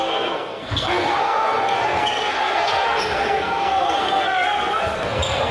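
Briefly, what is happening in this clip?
Spectators talking and calling out in a gymnasium during a live basketball game, over a basketball bouncing on the hardwood floor.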